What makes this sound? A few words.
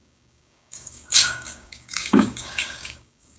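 foil wrapper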